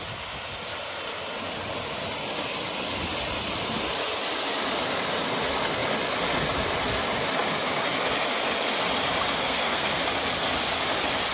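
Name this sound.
waterfall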